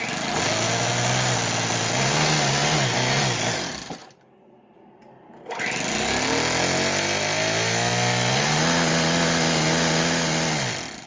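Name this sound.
engine starter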